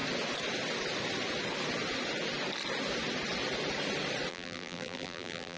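Shallow stream running steadily over pebbles and stones. A few short, sharp splashy sounds break through, the loudest about two and a half seconds in, as a man drinks with his mouth straight at the water's surface.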